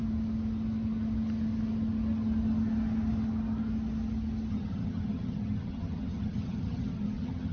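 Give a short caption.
Steady machine hum inside a large shop: a constant low drone with one unchanging tone.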